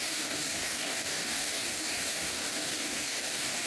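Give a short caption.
Steady rushing of a small river's moderate current: an even noise of flowing water that does not change.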